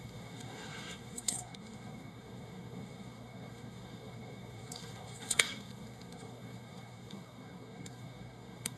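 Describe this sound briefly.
Metal dissecting scissors snipping through a preserved rat's abdominal wall. About half a dozen sharp, scattered clicks of the blades and instruments are heard.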